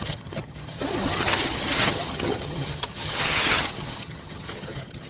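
A long zipper on a zip-up poncho bedroll being unzipped in two drawn-out pulls, the first about a second in and the second about three seconds in.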